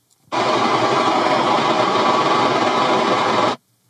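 Room EQ Wizard's speaker calibration signal, a steady noise hiss played through a loudspeaker for setting the input level. It starts about half a second in and cuts off suddenly near the end.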